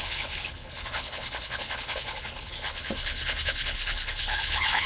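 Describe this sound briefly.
A steel brush scrubbing built-up carbon off a gas stove burner cap under running tap water, in rapid rasping strokes that pause briefly a few times.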